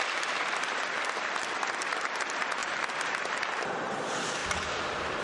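Large crowd applauding in an ice hockey arena: steady, dense clapping.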